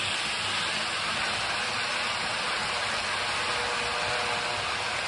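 N-gauge model trains rolling past on the layout's track, first a 475-series set and then a Thunderbird set: a steady hiss of small wheels and motors on the rails. A faint thin whine joins in from about three and a half seconds in.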